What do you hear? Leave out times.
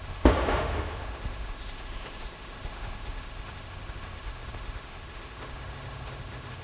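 Steady rain falling.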